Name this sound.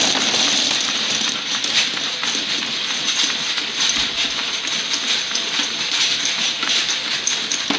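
glass vials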